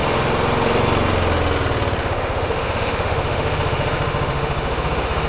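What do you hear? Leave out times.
BMW G310GS motorcycle's single-cylinder engine running steadily while being ridden, with a fast, even pulse.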